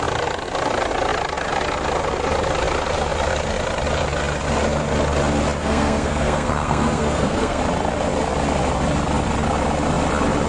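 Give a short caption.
Police helicopter's rotor and turbine engine running loud and steady as it hovers down and touches down on its skids.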